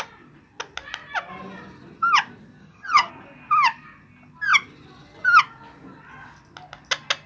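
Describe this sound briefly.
Rose-ringed (Indian ringneck) parakeets chirping and squeaking.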